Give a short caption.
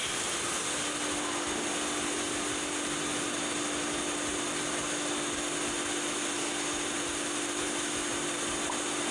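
Tormach Slant Pro CNC lathe turning a metal tube under flood coolant: a steady wash of spindle and coolant-spray noise.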